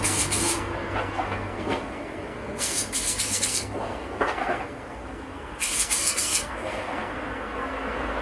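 Aerosol spray-paint can hissing in four short bursts of just under a second each, about three seconds apart, as stars are sprayed onto a galaxy painting against the edge of a piece of card.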